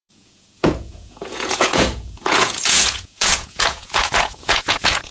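A paper instruction booklet and plastic parts bags being handled: a quick series of sharp rustles and crinkles that come faster toward the end, after about a second of silence.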